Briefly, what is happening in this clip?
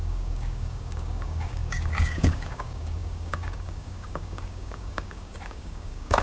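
Light metallic clicks and taps of a soldering iron and vice grips being worked against a toggle switch while it is desoldered.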